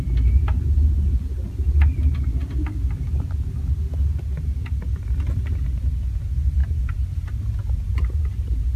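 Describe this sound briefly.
Low, steady rumble of a passenger train car rolling slowly along the track, heard from inside the car, with scattered light clicks and rattles throughout.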